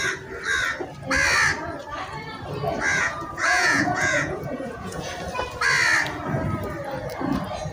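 Crows cawing, about seven short harsh calls, some in quick pairs, with gaps between them.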